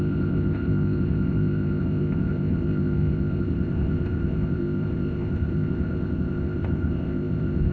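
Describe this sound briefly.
Boeing 737-700's CFM56-7B turbofan engines running at taxi idle, heard inside the cabin over the wing. It is a steady rumble carrying a fixed low hum and a fainter, higher steady tone, unchanging throughout.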